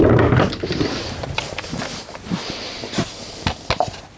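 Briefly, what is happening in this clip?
Metal lathe chuck parts being handled.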